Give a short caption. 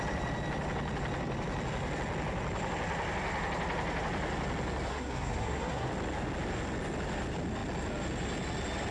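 Boeing Chinook tandem-rotor helicopter running under power, its two rotors beating and its twin turbines whining steadily at a high pitch.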